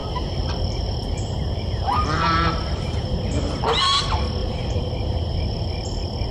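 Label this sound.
goose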